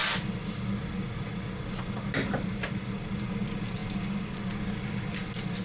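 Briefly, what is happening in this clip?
Small handling sounds from soldering gear on a helping-hands stand.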